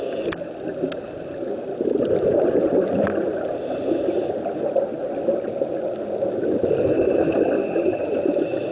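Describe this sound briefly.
Scuba regulator breathing heard underwater.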